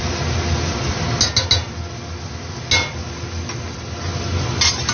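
A metal utensil clicks against a steel wok: three quick clicks about one and a half seconds in, one near three seconds and another near five seconds. A steady low hum runs underneath.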